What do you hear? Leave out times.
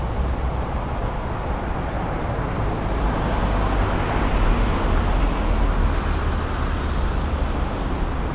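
Steady road traffic on a multi-lane city street.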